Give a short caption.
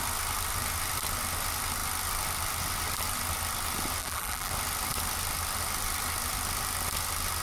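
Steady low hum and hiss.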